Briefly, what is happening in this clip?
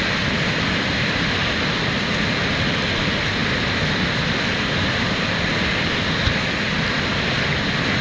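Whitewater rushing steadily through a river play hole.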